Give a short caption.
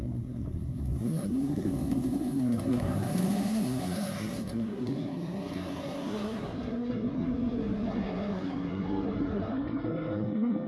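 Porsche 911 Turbo's twin-turbo flat-six launching hard down a drag strip.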